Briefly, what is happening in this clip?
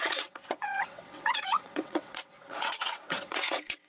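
Kitchen utensils, dishes and a plastic measuring jug being handled on a counter: scattered clinks, knocks and clatter.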